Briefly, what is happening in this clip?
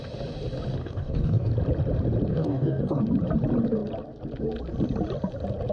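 Underwater ambience picked up by the camera: a steady low rumble of moving water.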